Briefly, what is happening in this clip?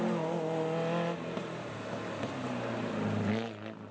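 Historic rally cars, among them a Ford Escort Mk2 and an Opel Kadett, revving hard through the gears as they pass at racing speed one after another. The engine note climbs and drops repeatedly with the gear changes, and there are short breaks where one car's run gives way to the next.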